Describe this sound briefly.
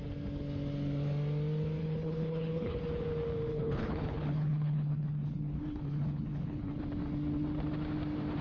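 Yamaha MT-09's three-cylinder engine running steadily at cruising speed, with wind rush over the microphone.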